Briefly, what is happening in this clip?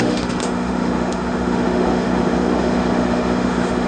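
Mitsubishi Delica L400 engine idling steadily, heard from inside the cab, with a few short sharp clicks.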